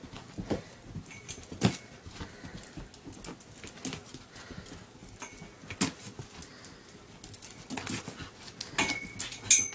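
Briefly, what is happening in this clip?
A dog scrambling round and round after its own leash on a carpeted floor: scattered paw scrabbles, knocks and thumps.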